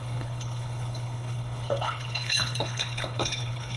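Dishes and cutlery clinking: a few light clicks starting about halfway through, the loudest a short ringing clink, over a steady low hum.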